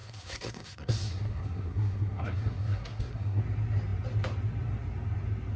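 A steady low rumble comes in suddenly about a second in and carries on, with a few light clicks from a small metal bench vise being handled.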